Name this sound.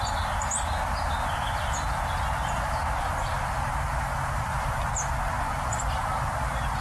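towhee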